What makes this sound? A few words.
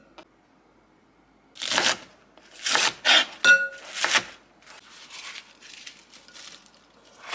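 knife chopping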